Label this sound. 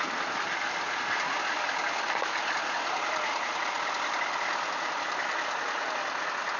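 parade vehicles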